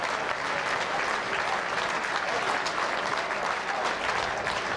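Football crowd applauding, many hands clapping steadily.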